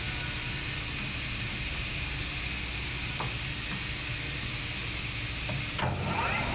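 Metal lathe running steadily while a twist drill in the tailstock drill chuck bores into a spinning brass workpiece. A sharp clunk sounds about six seconds in.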